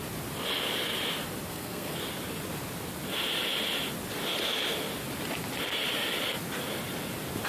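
Breathing through the nose close to the microphone: short, noisy breaths every second or so, with a couple of faint clicks.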